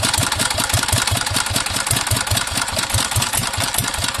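Single-cylinder stationary diesel engine of a tubewell pump idling with no load, its drive belt not yet fitted: a steady beat of about five low thumps a second with sharp ticks on top.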